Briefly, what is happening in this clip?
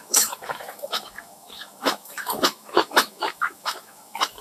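Close-miked mouth sounds of two people biting into and chewing brioche-bun sandwiches of ham, egg, cheese and lettuce: a dense, irregular run of short smacks and soft crunches.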